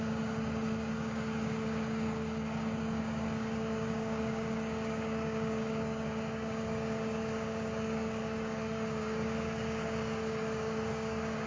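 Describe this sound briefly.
CH250S rice combine harvester running steadily while cutting and threshing rice, a constant-pitch machine hum.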